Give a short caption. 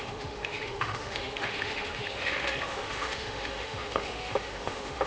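Butter sizzling in a frying pan as a spatula stirs it.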